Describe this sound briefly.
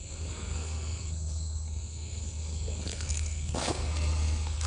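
Outdoor ambience with a steady high-pitched insect drone, broken by a few short rustles and steps as someone pushes through leafy shrubs.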